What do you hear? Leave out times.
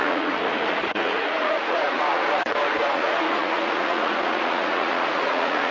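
CB radio receiver hissing with static while an incoming signal holds it open, faint unreadable voices and a couple of steady whistle tones under the noise.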